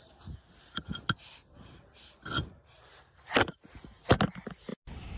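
A tortoise clambering over a phone on the ground, its shell and claws scraping and knocking against the phone right at the microphone: about half a dozen rough scrapes and knocks, the loudest near the end. It cuts off suddenly about five seconds in.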